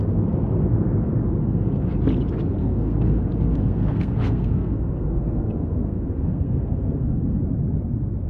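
Muffled, low rumble of battle heard from under the water, with a few faint sharp streaks of bullets entering the water about a half, two and a half and four and a half seconds in.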